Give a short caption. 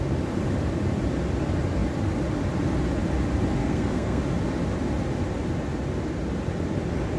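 Rough sea surf breaking along a sandy beach: a steady, continuous wash of waves with a strong low rumble, swelling and easing only slightly, with no single wave crash standing out.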